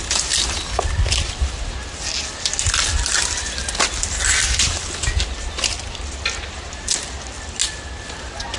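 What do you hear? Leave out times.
Dry dracaena leaves being peeled down and pulled off the trunk by hand: irregular crackling and rustling with scattered sharp clicks and a few dull thumps.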